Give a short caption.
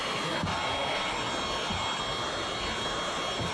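Heat gun blowing steadily on automotive window tint film laid over a windshield, heating the film to shrink it to the glass's curve.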